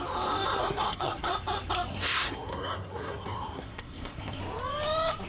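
Chickens clucking, with a few drawn-out hen calls rising in pitch near the end. There is a short burst of noise about one and a half seconds in.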